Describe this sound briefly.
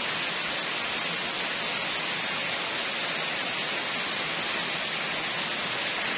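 Heavy downpour.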